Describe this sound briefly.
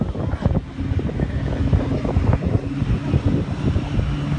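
Snowmobile engine running steadily as it tows an inflatable banana boat, under the rough rumble and frequent knocks of the boat sliding and bumping over snow and ice.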